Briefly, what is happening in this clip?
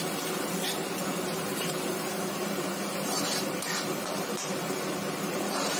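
Spatula scraping and knocking against a kadhai as spiced onion-tomato masala is stirred and fried, with a steady sizzling hiss underneath and a handful of sharp knocks scattered through.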